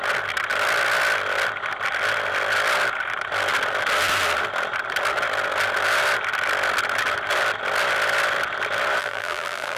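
KTM 200 EXC two-stroke enduro engine running and revving up and down as the bike rides a rough dirt trail, with knocks and clatter from the bumps.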